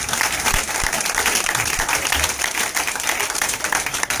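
Audience applauding: many hands clapping in a dense, uneven patter in a small room.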